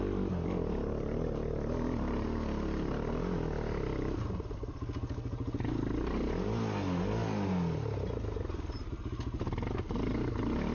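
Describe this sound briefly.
Honda 400EX quad's single-cylinder four-stroke engine running hard as it is ridden off-road, its revs rising and falling again and again.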